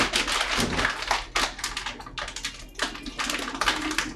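Plastic packaging crinkling and rustling in irregular bursts as a package of frozen pork neck is handled and opened.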